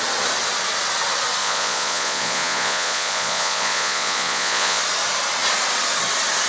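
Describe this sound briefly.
Single-chimney BR Standard 9F 2-10-0 steam locomotive hissing hard as steam blows from its cylinder drain cocks, louder in spurts.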